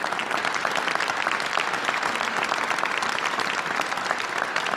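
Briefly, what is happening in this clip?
Crowd applauding, many hands clapping steadily.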